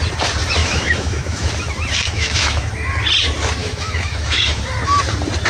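A few soft, scattered crunches of footsteps on dry leaf litter, with faint bird calls in the background.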